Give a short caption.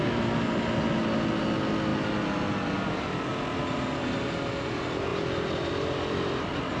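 Zontes G155's single-cylinder four-stroke engine heard from the rider's seat while riding.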